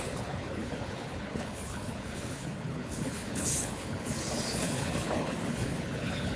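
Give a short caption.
Double-stack intermodal freight train's container-laden well cars rolling past close by, a continuous rumble and rattle of wheels on rail.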